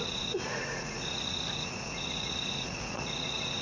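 A cricket trilling on a steady high note in repeated bursts just under a second long, with brief gaps between them. A few sharp clicks sound near the start and about three seconds in.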